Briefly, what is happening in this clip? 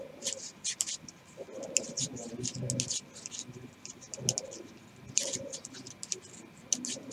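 Knitting needles clicking and scraping together as stitches are worked, with the yarn rustling.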